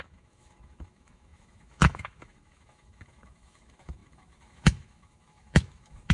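Firewood being broken up by hand: a series of sharp wooden cracks at uneven spacing, five loud ones, the last four coming in quick succession near the end, with fainter knocks between them.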